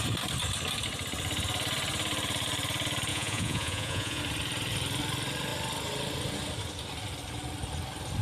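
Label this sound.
motorcycle engine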